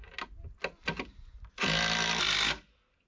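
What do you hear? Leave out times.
Cordless drill-driver driving a long construction screw into a timber post.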